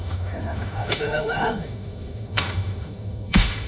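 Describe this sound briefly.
Insects buzzing steadily at a high pitch. Faint distant voices can be heard.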